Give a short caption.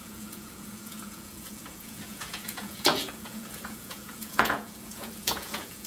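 An egg frying in a skillet, sizzling steadily.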